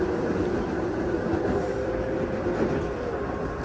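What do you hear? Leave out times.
5300-series electric train accelerating.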